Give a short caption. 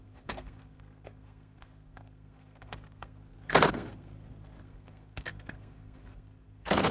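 Small-arms gunfire in a firefight.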